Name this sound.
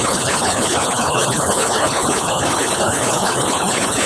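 rushing noise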